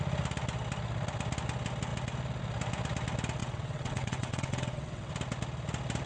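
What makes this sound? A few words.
diesel engine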